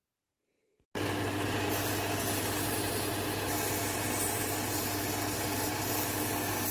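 Electric belt sander running steadily with a low hum, a thin wooden stick held against the moving abrasive belt to sand its end. It starts suddenly about a second in and cuts off near the end.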